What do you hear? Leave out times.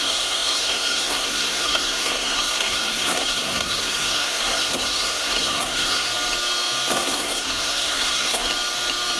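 Electric hand mixer running at a steady speed, its beaters whisking egg whites to a froth in a glass bowl.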